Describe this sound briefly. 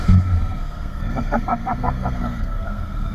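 Triumph Tiger 800's three-cylinder engine running as the bike rides a rough dirt byway, its revs rising and falling, heard from a camera mounted on the bike.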